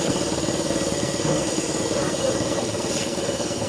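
Small compressor nebulizer switched on and running, a steady buzzing motor hum that starts suddenly, delivering medication through the child's breathing mask.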